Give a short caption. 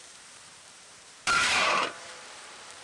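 Metal spatula scraping and striking a large metal wok as a heap of fried noodles is tossed.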